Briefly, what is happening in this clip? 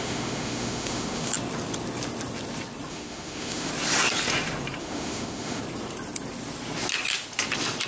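Dissecting scissors snipping and steel instruments clicking against a stainless steel dissecting tray, in scattered short clicks and scrapes.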